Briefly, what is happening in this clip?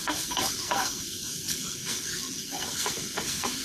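Udon noodles and sausage sizzling in a nonstick pan while being stirred and tossed with a wooden spatula and chopsticks, with frequent light clicks and scrapes of the utensils on the pan.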